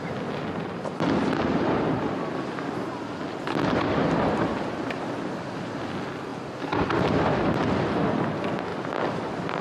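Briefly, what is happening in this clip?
Aerial fireworks display: shells bursting in the sky with repeated bangs and crackling.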